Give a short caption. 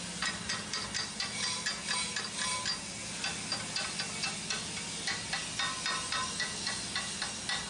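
Hand tool working on the steel frame of a truck's cargo bed.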